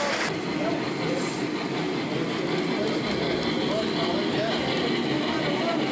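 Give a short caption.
O gauge three-rail model trains running on the layout, their wheels on the track making a steady noise, with people's chatter in the room behind.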